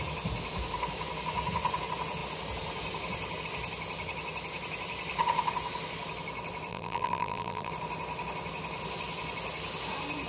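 Steady running of shop machinery, with a constant high tone. About three seconds in it settles into an even, rapid pulsing.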